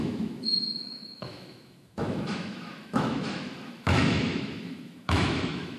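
Basketball thudding on a hardwood gym floor, six or seven irregular bounces that echo in the hall, the loudest about three and a half seconds in. A brief high squeak about half a second in.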